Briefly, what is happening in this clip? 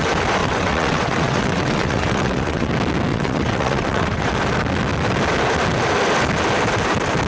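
Helicopter engine and rotor noise, heard from aboard, with wind on the microphone.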